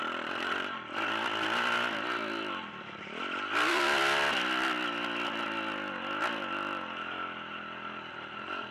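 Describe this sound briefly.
Pit bike's single-cylinder engine revving up and down repeatedly as it is ridden along a dirt track, with a few louder, noisier surges.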